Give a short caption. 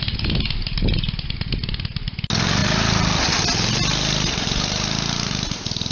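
Small go-kart engine running as the kart is driven around, with a rapid, even firing beat. It grows fainter as the kart moves off.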